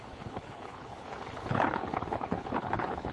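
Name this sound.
wind noise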